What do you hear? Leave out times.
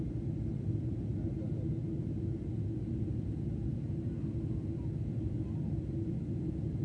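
Steady low rumble of an airliner cabin in flight: engine and airflow noise heard from inside the plane.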